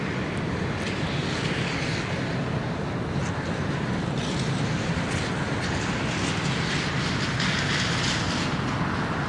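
Steady low rumble of harbour ambience under a hiss of wind, with a few faint crackles.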